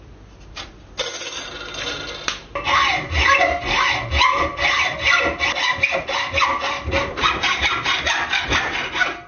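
Hand hacksaw cutting a mild steel bar clamped in a bench vise: rapid back-and-forth rasping strokes begin about a second in and stop abruptly about a second before the end.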